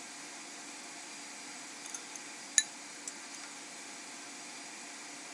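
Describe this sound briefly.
Metal spoon and fork clinking and tapping against a ceramic bowl and a glass bowl while chicken tenderloins are breaded in flour and egg wash. The clicks are scattered.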